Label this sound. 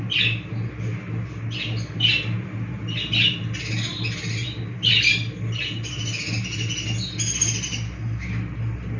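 parrot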